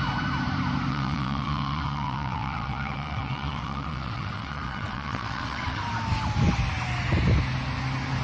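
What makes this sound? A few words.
fire truck siren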